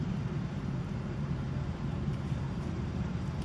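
Steady low background rumble with no clear rhythm or pitch.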